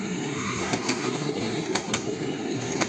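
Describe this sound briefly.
A passenger train passing close by at speed.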